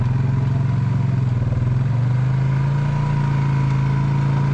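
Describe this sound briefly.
Polaris Sportsman ATV engine running while plowing snow.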